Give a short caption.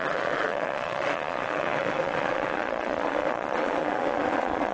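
Helicopter rotor and engine noise at close range, loud and steady, carrying an underslung cargo net.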